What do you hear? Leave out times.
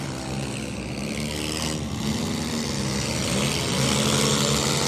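Several stock car engines revving at once, their pitches rising and falling over and over as the cars accelerate, back up and ram each other in a demolition derby.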